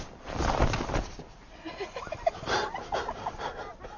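Clothing rustling and knocking as an arm is flapped at a wasp in the van's open doorway, then a few short, stifled bleat-like laughs.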